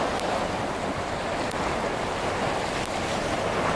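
Choppy estuary water washing and wind on the microphone make a steady rushing noise, cut by three short, sharp, evenly spaced clicks about a second and a third apart.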